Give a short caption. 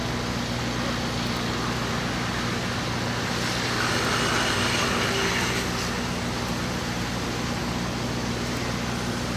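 NITEQ RRM-1500 road-rail tractor idling in place, a steady low hum that does not change.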